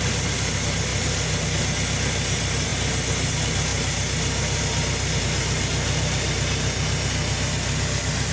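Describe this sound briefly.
Band sawmill running and cutting lengthwise through a large albasia log.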